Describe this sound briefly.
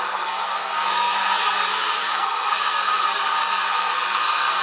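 Sound decoder in a Rapido model of a GMD SW1200RS diesel switcher playing its diesel engine sound, running steadily while the model pulls against a pull meter.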